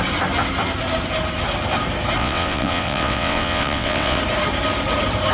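Vehicle winch hauling under load, its motor whining steadily as the line pulls a rolled-over truck upright, with one sharp knock about two and a half seconds in.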